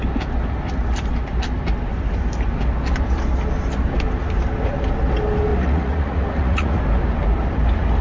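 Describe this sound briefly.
Close-up eating sounds: chewing and lip smacks.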